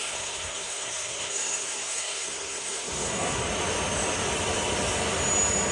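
Freight train of yellow engineering wagons running round a curve, wheels on the rails making a steady hissing rumble. The low rumble grows louder about three seconds in, with faint high whistling tones near the end, then the sound cuts off abruptly.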